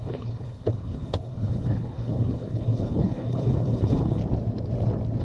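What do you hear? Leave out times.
Wind rumbling over the handlebar-mounted camera's microphone and tyres rolling on tarmac as a cyclocross bike gathers speed, growing a little louder throughout.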